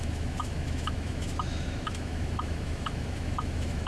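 A vehicle's turn-signal or hazard flasher ticking steadily: a higher click and a lower click take turns, about two ticks a second. A low steady hum of an idling engine runs underneath. All sound cuts off suddenly near the end.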